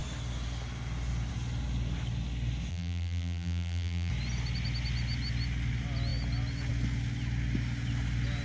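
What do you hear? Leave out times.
Electric ducted-fan model jet (a 105 mm EDF L-39) in flight.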